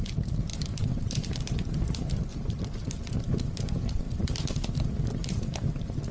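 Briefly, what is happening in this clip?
Dark ambient background sound bed.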